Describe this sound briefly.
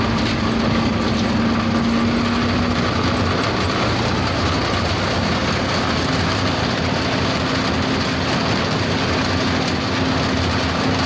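HayBuster Big Bite H1000 tub grinder and the tractor driving it through the PTO, running steadily with a constant machinery hum that shifts slightly in pitch now and then.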